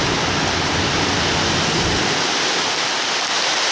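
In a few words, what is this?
wind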